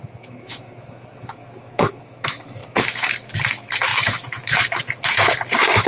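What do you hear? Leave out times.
A few light clicks.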